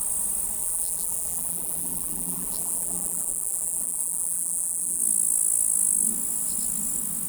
Lamkowo, Łąka - Summer meadow near Lamkowo
Grass, wind, crickets, plane.